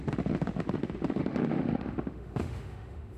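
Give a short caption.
Aerial fireworks display.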